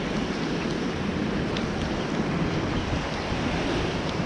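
Ocean surf breaking and washing against the rocks below, a steady rush of water with wind buffeting the microphone.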